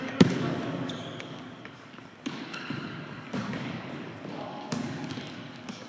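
Futsal ball kicked on an indoor wooden court: one loud sharp kick about half a second in, then a few softer kicks and bounces, each echoing in the hall. Short high shoe squeaks and players' shouts go on around them.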